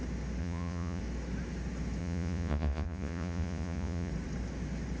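Distant aerial fireworks shells bursting: a steady deep rumble of overlapping booms, with sharp cracks about three seconds in, two close together, and another near the end.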